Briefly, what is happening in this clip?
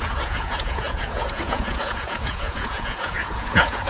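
A mountain biker breathing hard while riding, over the steady rumble of tyres and wind on a dirt trail, with a few sharp clicks and knocks from the bike.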